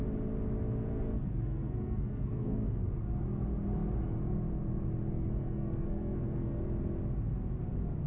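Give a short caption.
VW Golf 7 GTI TCR's turbocharged 2.0-litre four-cylinder engine under hard driving, heard from inside the cabin.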